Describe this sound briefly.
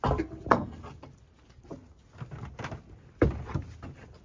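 Scattered knocks and thumps, with a few sharp ones standing out, as a person moves about on wooden decking and handles a long-handled cleaning tool.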